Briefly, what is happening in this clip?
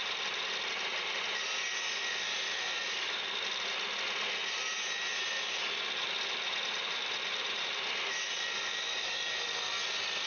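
Electric drop saw (mitre saw) running with its blade down in a timber architrave, taking small trimming cuts off the mitred end to work up to the marked line.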